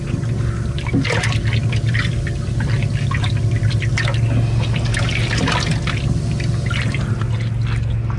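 Water sloshing and splashing in a boat's live bait well as a hand reaches in and grabs a live pogy, in short irregular splashes over a steady low hum.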